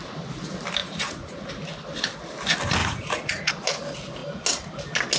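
Irregular sharp metal clicks and knocks of parts being handled at a tractor's rear hitch and hydraulic hose connections, a dozen or so, the loudest about four seconds in.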